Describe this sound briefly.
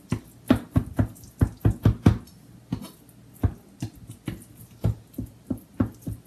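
Kitchen knife chopping raw tuna on a plastic cutting board, mincing it for negitoro: quick runs of knocks.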